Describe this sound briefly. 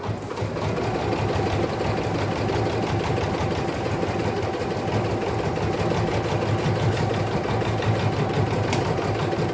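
A Brother Innovis BP2150L embroidery machine stitches the placement outline for an appliqué snout. A few light clicks come first.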